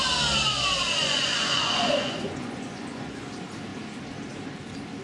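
CNC milling machine spindle winding down after drilling: its whine falls in pitch and fades over about two seconds. Then coolant drips and trickles off the wet workpiece.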